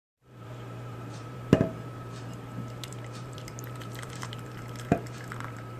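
Hot cream poured from a saucepan into a glass bowl of chocolate pieces, with faint splashing and dripping ticks. Two sharp clinks of metal on glass, a little under two seconds in and again about five seconds in. A steady low hum runs underneath.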